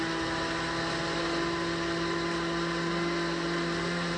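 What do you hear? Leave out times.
Countertop electric blender running with a jar of liquid flan mixture.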